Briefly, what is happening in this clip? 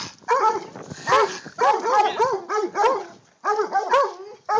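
Treeing Walker and bluetick coonhounds baying at a raccoon in a wire live trap.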